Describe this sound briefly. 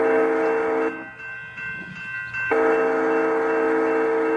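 Diesel locomotive air horn on a Union Pacific GE ES44AC (C45ACCTE) blowing the grade-crossing signal.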